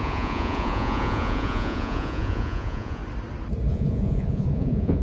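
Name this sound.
train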